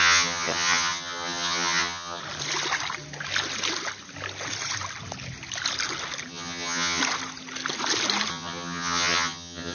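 Shallow river water swishing and splashing around legs wading through it, about one step a second, over the steady flow of the river.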